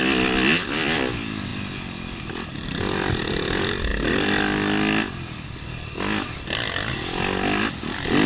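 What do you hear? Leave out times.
Yamaha dirt bike engine heard from on board, revving up and down over and over as the rider accelerates, shifts and backs off along a dirt trail.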